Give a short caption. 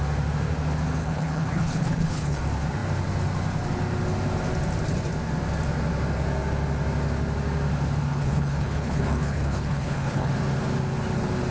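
Mercedes-Benz O405G articulated bus's diesel engine and drivetrain running steadily, heard from inside the moving bus.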